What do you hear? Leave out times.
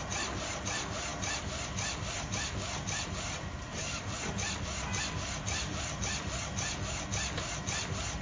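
UV flatbed inkjet printer running, its print carriage with the UV curing lamp sweeping back and forth over the bed.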